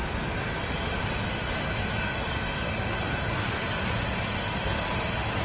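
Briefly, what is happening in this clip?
Freight train cars rolling past: a steady rumble of steel wheels on rail as a string of coal hoppers and covered hoppers goes by, with a few faint clicks.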